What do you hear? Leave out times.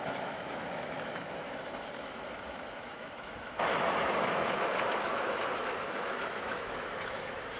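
Gauge 1 Accucraft M6 gas-fired live steam locomotive and its freight wagons running on the track, steam exhaust and wheels on the rails.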